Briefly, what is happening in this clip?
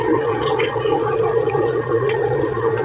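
Mendol patties of fermented tempeh deep-frying in a pan of hot oil: a steady sizzle and bubbling with scattered small pops and crackles, over a steady low hum.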